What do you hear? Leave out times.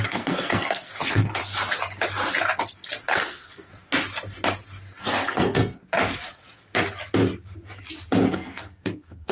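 Hands kneading a soft yeast dough, with a little oil worked in, in a plastic basin: irregular squishes and thuds as the dough is pressed and folded.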